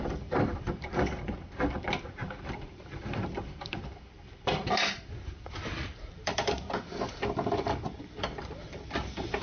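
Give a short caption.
Irregular clicks, clinks and knocks of metal and plastic parts being handled on an Industria 2500 street lamp fixture: its metal housing, reflector and plastic lamp holders. A few of the knocks are sharper and louder.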